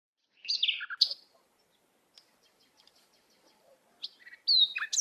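European robin singing: two short phrases of high, quickly varying notes and slurred glides, the first about half a second in and the second, louder and ending in very high notes, near the end.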